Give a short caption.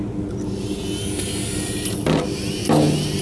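A small weight on a string knocking on a tambourine's head, with the jingles rattling: a few single knocks early on.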